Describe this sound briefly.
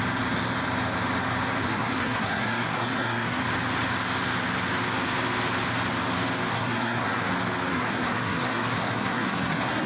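White 195 tractor's diesel engine running steadily under load, powering a New Holland FP230 pull-type forage harvester as it chops alfalfa and blows it into a forage wagon. The engine and harvester make one continuous sound.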